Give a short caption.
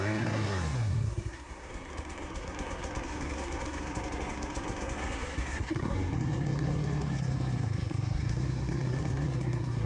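Enduro motorcycle engine being ridden off-road, its revs rising and falling over and over in short bursts.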